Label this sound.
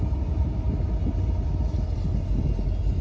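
freight train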